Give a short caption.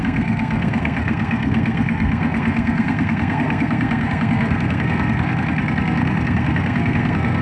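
Kubota walking tractor's single-cylinder diesel engine running steadily, with a fast, even firing beat and no change in speed.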